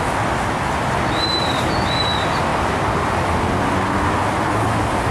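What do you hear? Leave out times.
Steady wind noise on the microphone outdoors.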